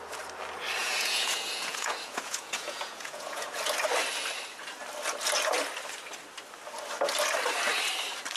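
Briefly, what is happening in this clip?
A cloth rag rubs up and down the chrome fork stanchion of a Yamaha YBR125 in several short rustling strokes, wiping the leg clean around a freshly reseated fork seal. Scattered knocks and clicks come from handling the front end of the bike.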